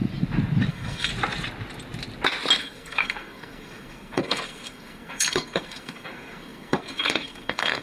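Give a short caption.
Chunks of broken concrete and ceramic tile clinking and clattering as they are pulled by hand from a broken-open tomb niche. It comes in irregular sharp clinks and knocks, a dozen or more, spread through the whole stretch.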